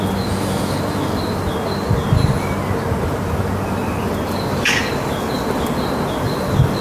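A small songbird repeating a two-note phrase, a higher note then a slightly lower one, about twice a second, over a faint steady low hum of distant background noise. A few soft thumps and one short tick are heard in the middle.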